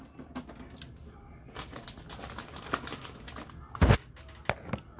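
Handling noise from a phone being moved about: scattered light clicks and rustles, with one dull thump about four seconds in.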